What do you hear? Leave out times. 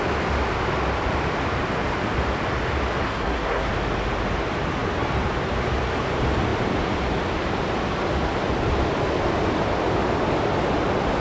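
Ocean surf breaking and washing up the beach: a steady rushing that swells and eases slowly.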